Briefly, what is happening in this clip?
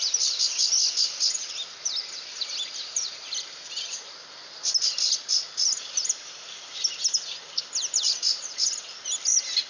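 Saffron finch singing: runs of short, sharp, high chirps in quick succession, broken by brief pauses.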